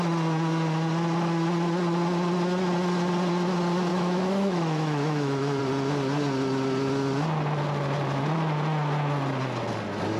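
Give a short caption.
Racing lawnmower's motorbike engine, heard on board, held at high revs.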